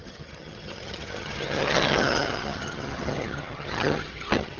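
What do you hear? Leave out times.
Brushless electric motors of radio-controlled short-course trucks whining, the pitch climbing and falling with the throttle as they run over dirt.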